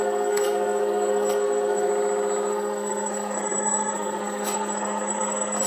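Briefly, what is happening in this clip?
FMS ME109 RC warbird's electric motor and propeller running steadily at constant throttle on the bench.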